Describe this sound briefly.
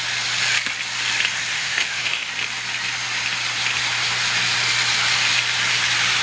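Small electric motor of a battery-powered Trackmaster toy train whirring steadily.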